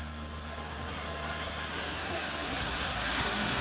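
Toyota HiAce van's engine running with a steady low hum as the van drives up.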